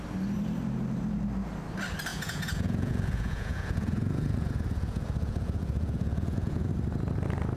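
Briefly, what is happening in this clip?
Supermoto motorcycle engine running at idle.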